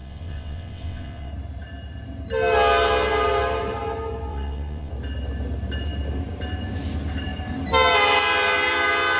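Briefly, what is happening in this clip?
Norfolk Southern diesel locomotive sounding its horn.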